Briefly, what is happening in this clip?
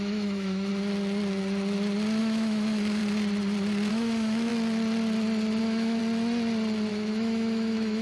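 Electric motors and propellers of the ETFD2 multicopter, heard close up from its onboard camera.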